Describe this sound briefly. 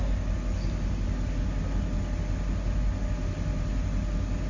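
Steady low rumble of a vehicle engine idling.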